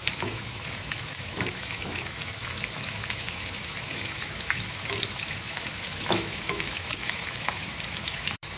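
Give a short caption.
Chopped onions, dried red chillies, green chillies and tempering seeds sizzling in hot oil in a frying pan, the sizzle growing louder as it goes.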